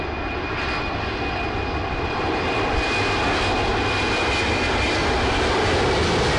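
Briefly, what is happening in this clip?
Twin-engine jet airliner's turbofans spooling up to takeoff thrust.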